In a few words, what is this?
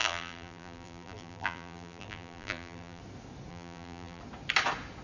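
wire terminals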